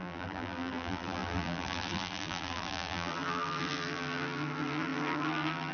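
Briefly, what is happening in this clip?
Rally cars driven hard through tarmac corners: engines revving and climbing in pitch under full throttle, with gear changes.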